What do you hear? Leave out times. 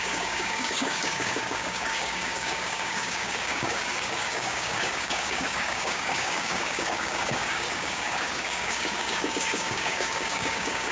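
Steady rain falling on a garden fish pond, a dense patter of drops on the water surface and the floating leaves.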